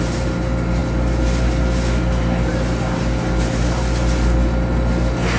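Steady electrical hum of kitchen equipment, with a thin constant tone over it and a few faint soft rustles now and then.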